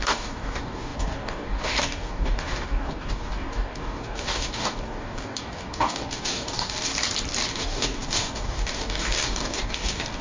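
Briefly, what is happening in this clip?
Cellophane wrapping and a foil trading-card pack crinkling and tearing as they are opened by hand, with scattered sharp clicks.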